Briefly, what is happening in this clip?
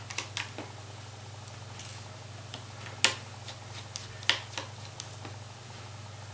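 Small precision screwdriver clicking and scraping on the tiny screws and plastic frame of a Samsung Galaxy S2 as the screws are backed out.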